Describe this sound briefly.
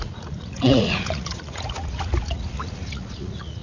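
Water trickling and dripping off a trammel net as it is hauled up out of a pond by hand, with many small splashes and drips.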